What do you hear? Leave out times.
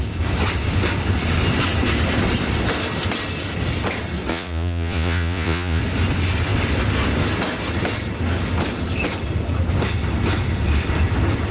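Freight train of curtain-sided, tarpaulin-covered goods wagons rolling past at close range, steel wheels clattering over the rail joints in a continuous run of clacks over a steady low rumble.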